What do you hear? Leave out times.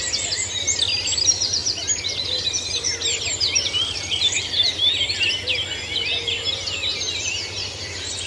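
Dense chorus of many wild birds chirping and singing at once.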